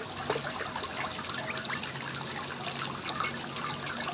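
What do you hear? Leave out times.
Steady rushing background noise, with scattered small ticks and taps from house finches pecking among sunflower seeds on a porch floor.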